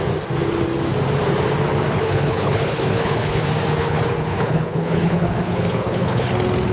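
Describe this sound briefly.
Motorcycle engines and motorway traffic passing below, a steady, loud mix of engine drone and tyre noise.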